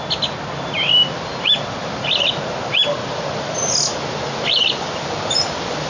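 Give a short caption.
Small birds chirping.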